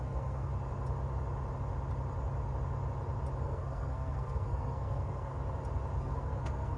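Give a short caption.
A loaded semi truck's diesel engine drones steadily, heard from inside the cab, as the truck pulls at low speed in a high gear on a snowy highway.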